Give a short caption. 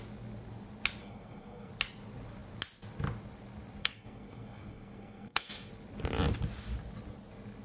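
Victorinox Tinker Swiss Army knife tools being opened and snapped shut against their springs.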